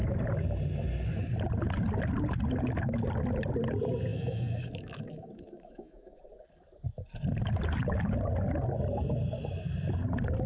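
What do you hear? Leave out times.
Scuba diver breathing through a regulator underwater: hissing inhales alternating with about five long, bubbling exhales.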